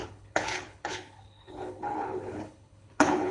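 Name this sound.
ladle stirring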